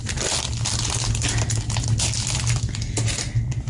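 Clear plastic packaging crinkling and rustling as packets of metal cutting dies are handled and sorted through, a dense run of irregular crackles.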